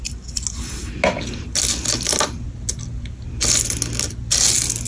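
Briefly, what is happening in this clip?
Costume jewelry being handled and set down.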